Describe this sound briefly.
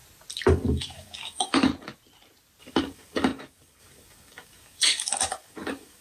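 Ice cubes rattling against a glass mug.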